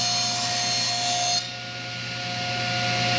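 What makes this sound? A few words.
table saw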